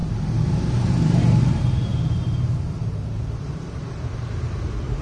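A low rumble that swells to a peak about a second in, then slowly fades.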